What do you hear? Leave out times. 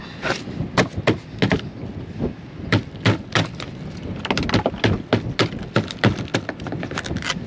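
Old, decayed wooden hull planking being pried and chipped apart with a hand scraper: an irregular run of sharp cracks and snaps as pieces of wood break away, with scraping in between.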